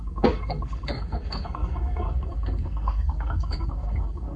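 Spiced rum pouring from a bottle's metal pour spout into a small shot glass: a thin trickling stream with small irregular ticks, over a steady low hum.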